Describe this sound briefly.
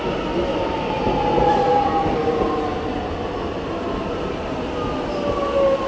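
Melbourne Metro electric suburban train running through the station.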